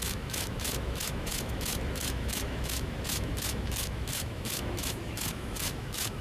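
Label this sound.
fishing reel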